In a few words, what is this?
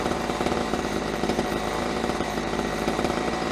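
chainsaw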